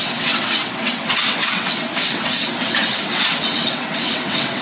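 Foam paint brush dabbing and wiping white paint onto a metal pizza pan: soft, scratchy strokes, about two or three a second, at an uneven pace.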